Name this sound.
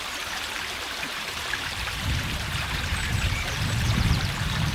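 wind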